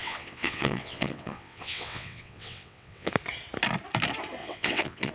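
Hens clucking in a coop, with scattered sharp knocks and rustling from straw and egg handling.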